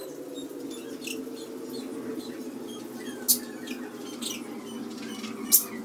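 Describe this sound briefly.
Rose-ringed parakeet giving faint high chirps and ticks.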